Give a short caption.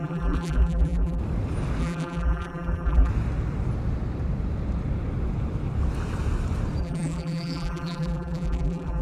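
Steady ambience of wind and sea surf.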